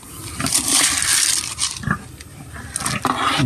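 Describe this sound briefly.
Dry feed pellets rustling and rattling in a plastic scoop and bucket as they are scooped and handled. There are two bouts of rustling.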